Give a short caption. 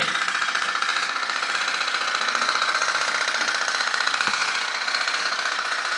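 Candle-heated pop-pop (putt-putt) toy steam boat running, its little boiler humming in a fast, steady putter as the heated water is pulsed out of the two stern tubes that drive it.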